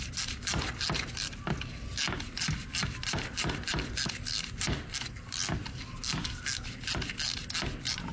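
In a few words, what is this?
ratchet wrench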